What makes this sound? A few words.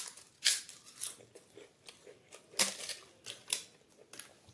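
papad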